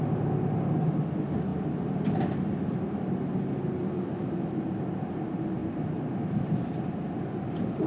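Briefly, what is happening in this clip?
City bus heard from inside the passenger cabin while under way: a steady engine drone with road noise and occasional small rattles of the cabin.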